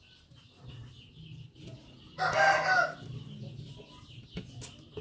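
A rooster crows once, short and loud, about two and a half seconds in, over a steady fast high chirping in the background. Two sharp clicks come near the end.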